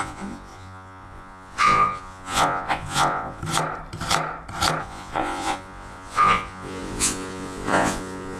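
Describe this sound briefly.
Kitchen knife slicing Korean radish on a wooden cutting board.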